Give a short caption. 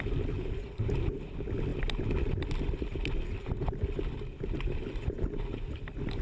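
Mountain bike descending a rough forest trail at speed, heard through a handlebar-mounted action camera: a steady dull rumble of tyres and wind on the microphone, with frequent sharp knocks and rattles as the bike hits roots and bumps.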